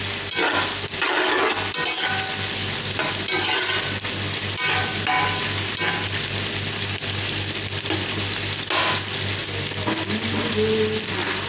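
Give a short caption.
Sliced onions sizzling steadily in hot oil in a frying pan, stirred with a slotted spatula that clinks against the pan now and then.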